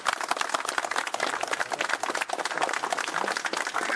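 Small crowd applauding, a dense, continuous run of hand claps.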